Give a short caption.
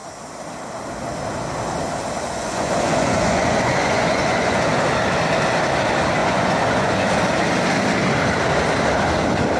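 A freight train of double-deck car-carrier wagons running past close by on a steel railway bridge.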